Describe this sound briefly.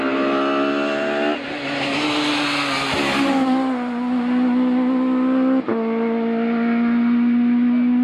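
Race car engines at full throttle, climbing in pitch through several gear changes.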